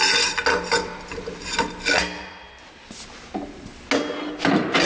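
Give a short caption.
Forged-steel breech mechanism of a breechloading cannon worked by hand: metal clanks and scrapes as the breech block is swung with its lever and a steel cartridge case is pushed in and ejected. The clanks come in a cluster.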